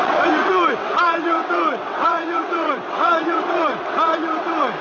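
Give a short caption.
Arena crowd cheering.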